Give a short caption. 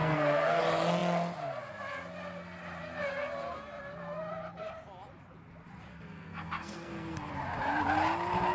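Drift cars at full throttle, engines revving up and down again and again as the drivers work the throttle through a slide.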